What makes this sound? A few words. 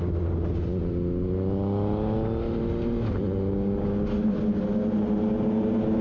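motorcycle engine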